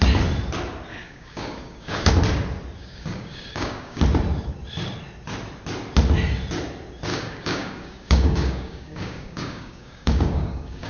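Sledgehammer striking a large rubber tire, a dull thud about every two seconds, seven strikes in a steady rhythm.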